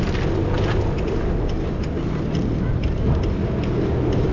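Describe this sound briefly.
Sound of riding a bicycle through city streets with a GoPro 10: a steady rush of wind and road noise on the microphone, with frequent small clicks and rattles, and passing traffic.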